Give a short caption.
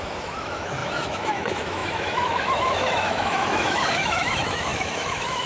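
Radio-controlled off-road cars racing on a dirt track, their motors rising and falling in pitch as they speed up and slow down.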